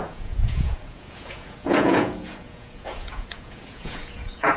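A few separate knocks and clunks of a small engine part being handled and set down: a thump at the start, a clunk with a short ring about two seconds in, a couple of light clicks, then a sharp knock near the end.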